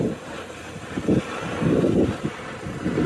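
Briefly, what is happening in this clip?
Oxy-fuel torch flame hissing steadily with uneven low rumbling surges as it heats 3/8-inch steel round stock red-hot so it can be bent around a pipe.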